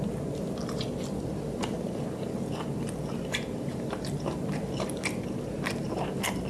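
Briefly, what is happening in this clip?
Close-miked biting and chewing of soft steamed vegetable momos.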